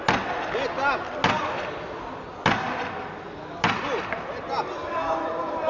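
Four sharp knocks at ringside, evenly spaced a little over a second apart, marking the last ten seconds of the round. Shouting voices sound between the knocks.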